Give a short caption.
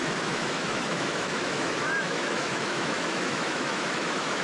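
Shallow, rocky jungle stream running over stones: a steady, even rush of water.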